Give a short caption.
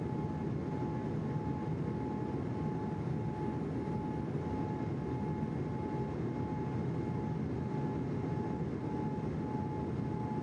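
Steady cabin noise of a Boeing 787-8 Dreamliner on approach with flaps extended, heard from a window seat over the wing: a low rush of airflow and engine noise with a steady mid-pitched hum running through it.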